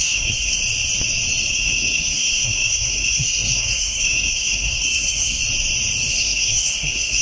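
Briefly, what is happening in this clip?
Insects chirring in a steady, high-pitched, unbroken drone.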